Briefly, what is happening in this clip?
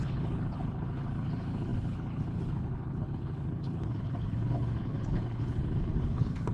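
Boat motor running steadily at low speed, a low hum.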